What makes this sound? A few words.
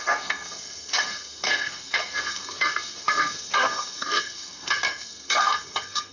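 spoon and pan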